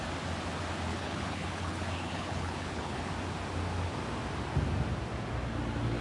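Steady rushing roar of the rain-swollen Beas River in spate, whitewater pouring over boulders. A vehicle engine's low hum comes in near the end.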